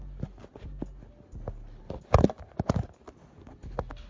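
Handling noise close to a phone's microphone as it is set down and propped up: a run of light knocks and bumps, with a louder cluster about two and a half seconds in.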